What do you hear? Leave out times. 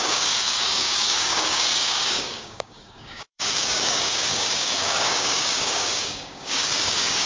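Compressed-air gravity-feed spray gun hissing steadily as it sprays lacquer onto a wooden boat hull, in long stretches broken by three short pauses where the spray stops.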